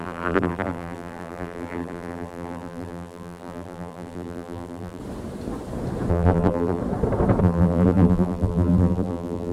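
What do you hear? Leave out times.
Thunder during a rainstorm.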